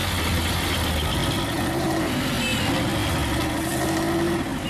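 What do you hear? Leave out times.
Heavy diesel truck engines running hard under load.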